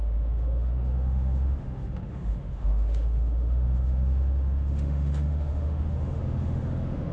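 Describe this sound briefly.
Scania truck's engine and road noise heard from inside the cab while driving.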